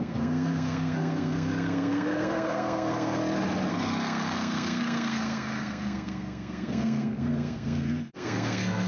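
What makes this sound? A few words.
race car engine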